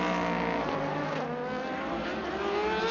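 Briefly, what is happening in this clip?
Endurance race cars accelerating hard past the trackside, one after another. Each engine climbs in pitch and drops back at each upshift as it works through the gears.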